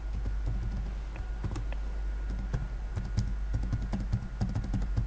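Computer keyboard being typed on: a run of irregularly spaced key clicks as a command is entered.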